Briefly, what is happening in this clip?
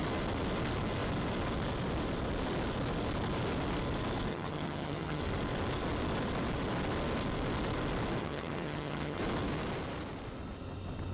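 Motorcycle engine running steadily, heard from a camera on a moving bike.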